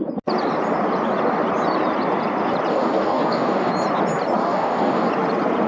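Many short, high bird chirps scattered over a steady rushing background noise. The sound cuts out briefly about half a second in, then runs on at an even level.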